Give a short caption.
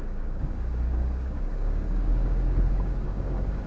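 A 4x4's engine running at low speed, heard from inside the cab as the vehicle crawls over rock and climbs out of a river crossing.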